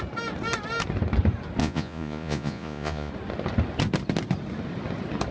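Aerial fireworks going off in a display: a rapid, irregular series of sharp bangs and crackles from bursting shells. About half a second in there is a short pulsing pitched tone.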